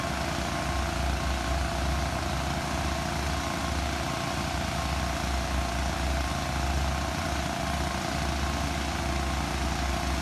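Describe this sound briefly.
Engines of heavy construction machinery running steadily, a continuous mechanical drone with a deep rumble.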